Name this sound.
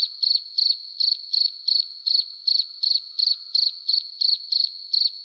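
cricket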